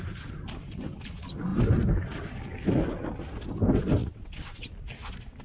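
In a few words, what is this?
footsteps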